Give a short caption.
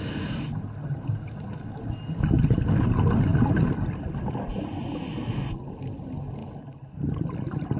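Scuba diver breathing through a regulator underwater: a hissing inhalation.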